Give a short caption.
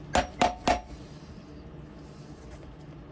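Shoemaker's hammer tapping small nails through a boot's midsole into the welt, in short bursts of quick sharp taps with a slight ring.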